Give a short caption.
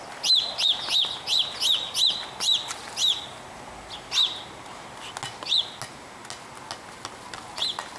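A bird chirping repeatedly with short, high, falling chirps, first singly.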